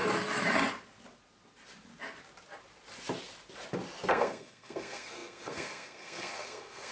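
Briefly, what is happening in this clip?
A wooden saw sled being set down on wooden rails and slid along them by hand.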